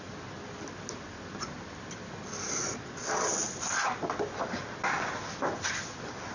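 A sheet of printed paper rustling and sliding across a cutting mat as it is lifted away, followed by sharp taps and clicks of a metal ruler and hobby knife being handled and set down. The loudest tap comes about five seconds in.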